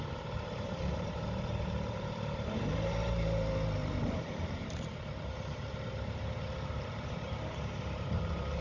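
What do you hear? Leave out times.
Bobcat S62 skid steer's diesel engine running while the machine manoeuvres and raises its loader arms and bucket, the engine note shifting up and down as it works.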